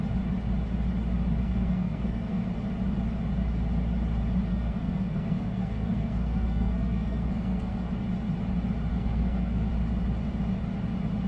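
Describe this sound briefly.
Air conditioner running with a steady low hum.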